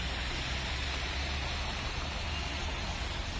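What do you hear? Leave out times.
Road traffic on a waterlogged street.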